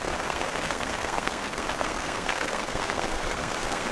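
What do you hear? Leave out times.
Heavy rain falling, a steady dense hiss of drops with many fine individual hits.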